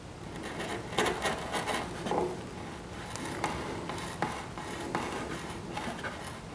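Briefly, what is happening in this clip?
Serrated hinge-slot broach rasping and scraping as it is rocked back and forth down through the wooden cap of a model airplane aileron, cutting a hinge slot.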